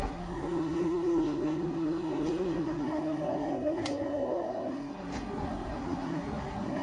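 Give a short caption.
Hokuetsu Express electric train heard from inside, braking into a station.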